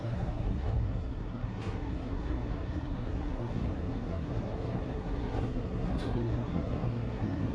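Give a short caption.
Calgary C-Train light rail car running, heard from inside the car as a steady low rumble.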